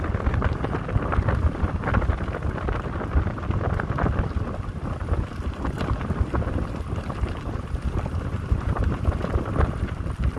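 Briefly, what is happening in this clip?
Car rolling slowly along a concrete runway: wind buffets the microphone over a steady low rumble of engine and tyres on the concrete slabs.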